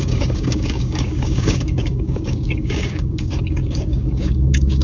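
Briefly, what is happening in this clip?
Close-up chewing of a mouthful of sub sandwich: soft wet clicks and small crunches throughout, over a low steady hum.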